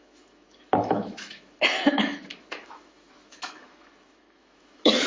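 A woman coughing: a cough about a second in, a second just before two seconds, and another sharp one near the end.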